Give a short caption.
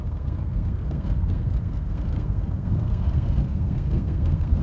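Car driving slowly on a rough gravel road, heard from inside the cabin.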